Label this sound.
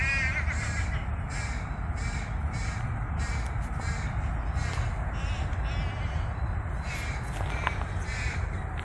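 bird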